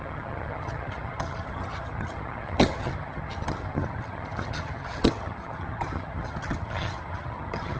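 Two sharp tennis ball impacts during a rally, the first about two and a half seconds in and the second about two and a half seconds later, with fainter scuffs and ticks between them over a steady low rumble.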